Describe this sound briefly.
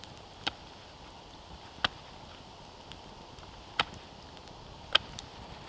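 Campfire crackling faintly: a handful of sharp, irregularly spaced pops from the burning wood over a low hiss.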